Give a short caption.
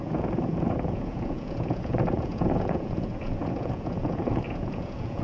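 Inside a Bogdan T90110 trolleybus under way: the steady rumble of the ride with frequent knocks and rattles from the body.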